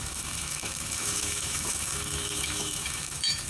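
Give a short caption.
Egg paniyaram frying in oil in the cups of a paniyaram pan: a steady sizzle with fine crackling, while a spoon scrapes in the cups to turn the cakes over. One sharp click.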